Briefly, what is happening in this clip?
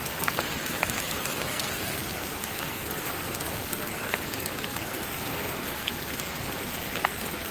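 Steady rain falling on the forest, with single drops striking close by now and then, a few louder than the rest.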